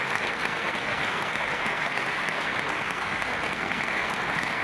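Large stadium crowd applauding steadily.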